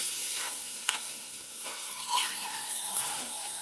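Ackee frying in a pan with a steady sizzle while a metal fork stirs it, giving a few sharp clicks against the pan. In the second half a faint thin tone glides slowly downward.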